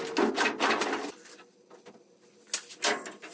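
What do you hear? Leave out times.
Rear suspension of a VW Baja Bug (trailing arm and FOA coilover shock) being forced down toward full droop by hand.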